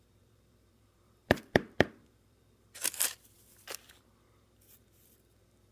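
Three sharp taps in quick succession, then a brief crinkling rustle and one last tap: handling noise.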